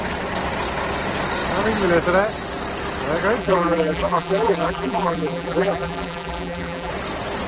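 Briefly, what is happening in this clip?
Scania V8 truck engine running on the road, a low rumble heard in the cab.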